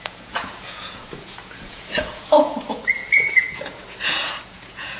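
Teddy bear puppies playing: several short, high yips and squeaks from about two seconds in, with light scuffling.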